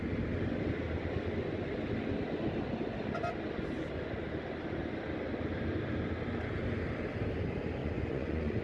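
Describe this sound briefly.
Steady engine and road noise of a bus on the move, heard from inside the cabin, with passengers' voices in the background.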